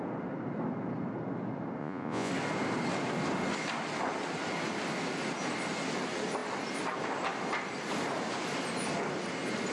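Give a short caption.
Loud sawmill machinery running: a dense, steady din of saws and chain conveyors clattering as boards move through the mill.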